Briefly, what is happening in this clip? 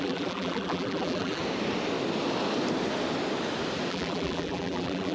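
Surf breaking and washing up a sandy beach, a steady rush of noise, with wind on the microphone.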